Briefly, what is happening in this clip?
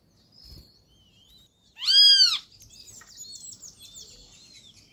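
Great kiskadees calling.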